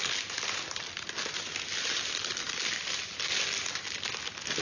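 Small plastic sachets of diamond-painting drills, joined in a strip, crinkling as they are folded up and handled with a clear plastic bag: a steady run of small crackles.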